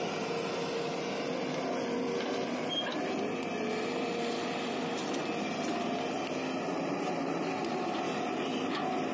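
JCB tracked excavator's diesel engine running steadily while the arm digs and swings, with two brief knocks about three and eight and a half seconds in.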